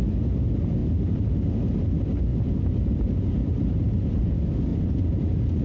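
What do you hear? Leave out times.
Cabin noise of an Airbus A320-family jet rolling on the ground: a steady low rumble.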